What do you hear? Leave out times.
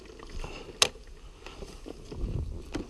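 Wind rumbling on a helmet camera's microphone, with scattered scuffs and knocks as a dirt bike is wheeled over dry ground.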